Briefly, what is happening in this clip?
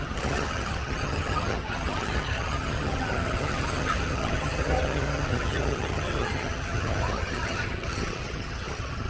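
Busy street traffic.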